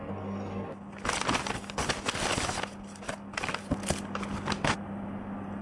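Cardboard cake box and paper bag being handled, a dense rustling and crinkling for about four seconds with a few sharper clicks toward the end. A steady low hum runs underneath.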